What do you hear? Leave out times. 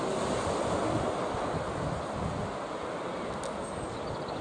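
Sea waves washing onto the beach in a steady surf, with wind buffeting the microphone.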